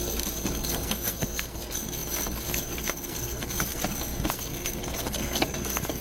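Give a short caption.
Team of two bay draft horses trotting in harness on grass, a steady run of hoofbeats, with the wagon they pull rattling along behind.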